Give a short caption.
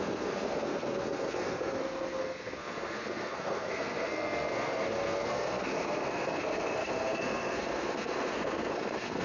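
Yamaha V-Max 1200's V4 engine running on the move.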